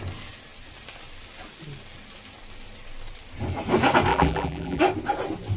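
Potato and egg omelette frying in a non-stick pan with a steady sizzle. From about four seconds in, a slotted spatula scrapes and knocks against the pan for a second or so.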